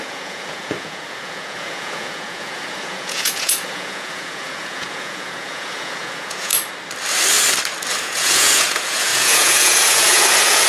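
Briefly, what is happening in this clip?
Cordless drill spinning a hole saw through plywood in several runs.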